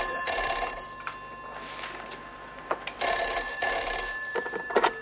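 Wall telephone ringing twice, each ring lasting about a second and a half and the two about three and a half seconds apart. A sharp click near the end as the handset is lifted.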